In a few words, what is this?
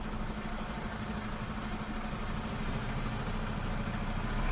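truck engine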